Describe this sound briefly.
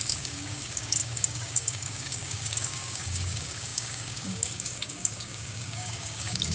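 Chicken empanadas frying in hot oil in a pan.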